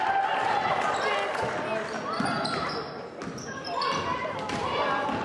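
A basketball is dribbled on a hardwood gym floor during play, over loud, raised voices of people calling out and cheering.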